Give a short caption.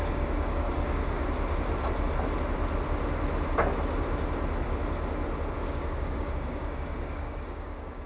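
Heavy diesel engine of a truck-mounted drum wood chipper running steadily.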